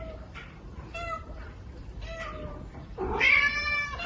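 Egyptian Mau cats meowing: a string of short, high, falling meows every half second or so, then one louder, longer meow about three seconds in.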